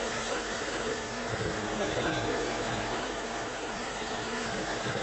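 Ocean surf washing steadily onto a beach, swelling and easing, with wind rumbling on the microphone in a couple of short gusts, the last near the end.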